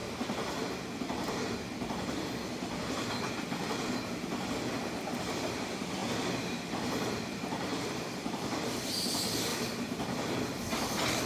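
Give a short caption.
Grain hopper wagons of a freight train rolling past at speed, their steel wheels clicking in a fast, regular rhythm over the rail joints.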